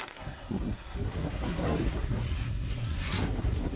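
Wind buffeting the microphone: a steady low rumble that swells about half a second in.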